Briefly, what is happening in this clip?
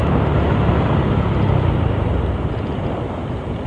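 Honda RS125 Fi single-cylinder underbone motorcycle running while being ridden, its engine mixed with wind and road rush.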